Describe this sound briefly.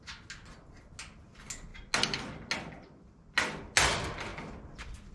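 Steel mesh pickup loading ramp being worked on and handled, making metal clicks, clanks and rattles.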